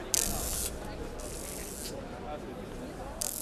Magnet stone sellers. Piazza della Rotonda/Via del Seminario. Rom - Magnet stone sellers. Rom
Magnet stone sellers while they throw magnet stones in the air.
Rome, Italy, 6 May 2012